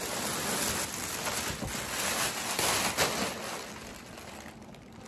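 Rustling and crinkling of packaging being handled, loudest for the first three seconds or so and then fading away.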